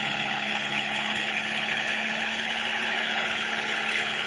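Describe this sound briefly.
Farmall 400 tractor engine running steadily under load while pulling a weight-transfer sled.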